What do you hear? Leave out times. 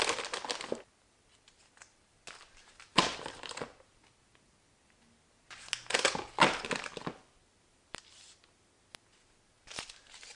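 Face sheet mask sachets crinkling as a hand shuffles them and packs them upright into a plastic storage box. The crinkling comes in about a dozen separate handfuls with short pauses between.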